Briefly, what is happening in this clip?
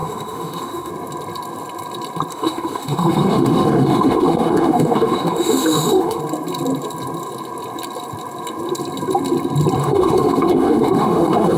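Underwater sound of a scuba diver breathing through a regulator: a low steady water noise.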